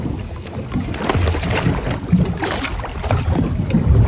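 Small boat at sea: water slapping the hull and wind on the microphone, with scattered irregular knocks and thuds.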